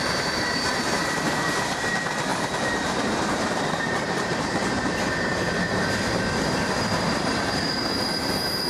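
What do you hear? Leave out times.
Freight cars of a manifest train rolling past close by.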